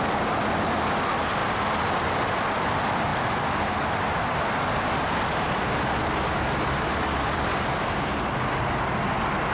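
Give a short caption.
Steady road traffic noise: cars and trucks driving through an intersection, their engine and tyre noise blending into an even wash of sound.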